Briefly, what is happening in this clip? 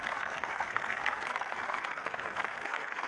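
Crowd applauding, dense and steady clapping from many hands.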